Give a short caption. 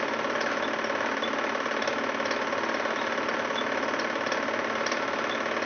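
Film projector running: a steady mechanical whir with faint clicking, unchanging throughout.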